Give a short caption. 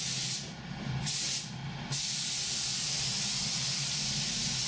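Pneumatic paint spray gun spraying clear coat onto plastic car moldings: a steady loud hiss of air and paint, broken about a dozen times by brief gaps as the trigger is let off between passes. A low hum runs underneath.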